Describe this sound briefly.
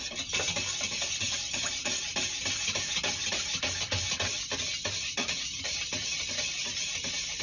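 Wire whisk beating a thin, watery liquid in a stainless steel bowl, its wires rapidly clicking and scraping against the metal.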